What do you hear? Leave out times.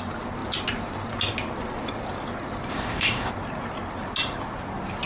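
Close-miked eating with the hands from a seafood boil: irregular sharp, wet clicks and smacks, about fifteen of them, over a steady low background hiss.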